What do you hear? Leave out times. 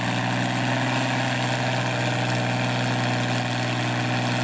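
International 766 tractor's diesel engine running under load while pulling a weight-transfer sled.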